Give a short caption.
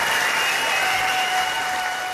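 Concert audience applauding, with a few steady high tones held over the clapping.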